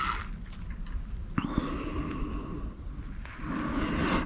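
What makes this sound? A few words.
fishing reel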